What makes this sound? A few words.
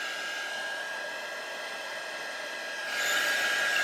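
heat gun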